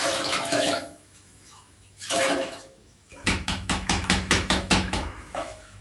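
Liquid poured from a small metal bowl into flour in a large aluminium basin, splashing twice. Then a quick run of about ten knocks, roughly six a second, as a wooden-framed flour sieve is shaken and tapped.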